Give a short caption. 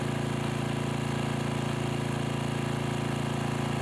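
Small portable generator engine running at a steady speed, an even mechanical drone with no change in pitch, while it powers electrodes clipped into the soil.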